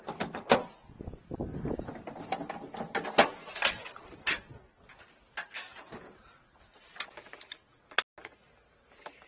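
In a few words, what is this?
truck equipment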